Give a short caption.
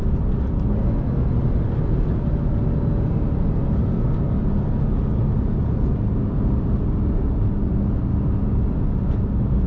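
2014 Porsche 911's flat-six engine running steadily while the car is driven, its hum under a dense low rumble of road noise.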